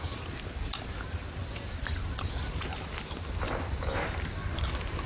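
A man chewing crisp star gooseberry fruit, with scattered sharp crunches and clicks, the loudest about half a second in and just before the end.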